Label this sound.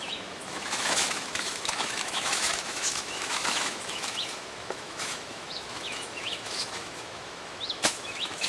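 rustling leaves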